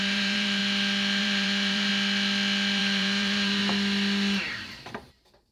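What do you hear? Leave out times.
Mini vertical milling machine's spindle motor running steadily with a strong hum.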